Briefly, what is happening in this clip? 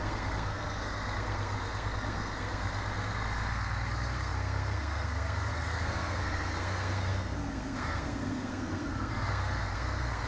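Nissan Diesel KG48U truck crane's 12.5-litre PF6TB turbocharged intercooled diesel engine running steadily under way.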